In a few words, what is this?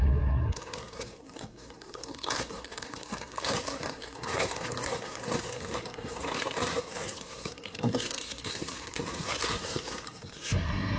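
plastic bag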